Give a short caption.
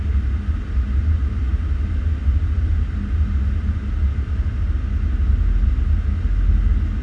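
Steady low rumble of a Boeing 757 in flight on approach, heard inside the cockpit: airflow and engine noise without change.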